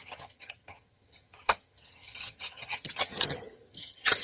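Small craft scissors snipping through white cardstock, cutting round a stamped sentiment: a run of short snips with the paper rustling as it is turned, the sharpest snips about one and a half seconds in and near the end.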